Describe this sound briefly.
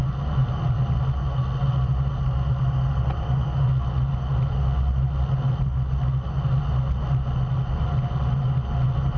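Loud, steady wind rush and road rumble on a bike-mounted action camera's microphone while riding in a road-race bunch at speed, a deep low rumble that never lets up.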